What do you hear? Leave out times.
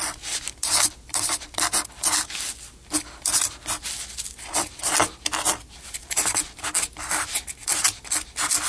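Quill pen writing on paper: quick, irregular scratching strokes of the nib, in runs broken by brief pauses.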